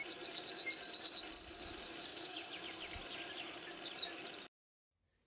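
Yellowhammer singing: a quick run of about ten repeated high notes growing louder, ending in a drawn-out note and a falling whistle, with fainter chirps after. The sound cuts off abruptly near the end.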